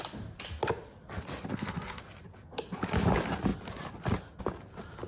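A parcel being picked up and handled on a counter: scattered knocks, taps and light rustling of its packaging, with a louder bump about three seconds in.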